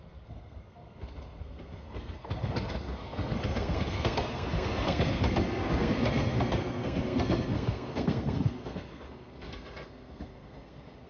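JR 115-series electric train passing close by, its wheels clacking over the rail joints. It is loudest from about two and a half to eight and a half seconds in, then fades as it runs away. A level-crossing warning bell dings at the start.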